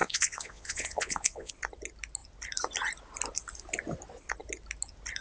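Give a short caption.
A cat chewing a piece of raw meat, close up, with quick, irregular wet clicks and bites.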